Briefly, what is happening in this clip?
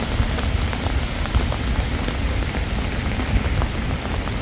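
Steady rain falling, with many close, crisp drop ticks over an even hiss and a steady low rumble underneath.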